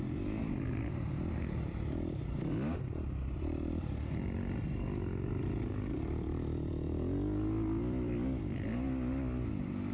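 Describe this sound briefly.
Off-road dirt bike engine ridden continuously, its pitch rising and falling again and again as the throttle is opened and closed.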